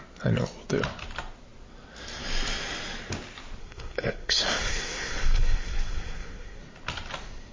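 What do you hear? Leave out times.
Computer keyboard and mouse clicks, scattered and irregular.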